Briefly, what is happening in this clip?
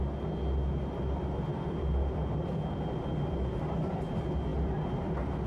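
Steady running noise inside a Kintetsu Nagoya Line express train car at speed: a continuous low rumble from the wheels and running gear, with a thin steady high tone over it.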